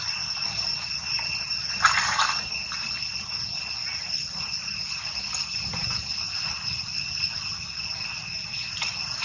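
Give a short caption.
A steady high-pitched insect chorus of a few unchanging, ringing tones in the forest background.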